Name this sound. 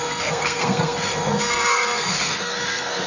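vacuum cleaner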